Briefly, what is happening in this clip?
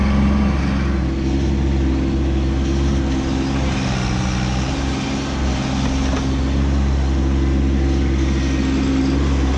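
Kubota B2601 compact tractor's three-cylinder diesel engine running steadily, its note shifting up and down with load as the stump bucket on the front-end loader digs into the soil.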